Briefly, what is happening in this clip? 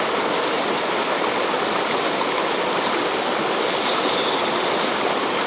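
A rushing stream, a steady hiss of water running over rocks.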